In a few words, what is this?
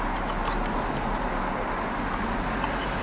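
lathe polishing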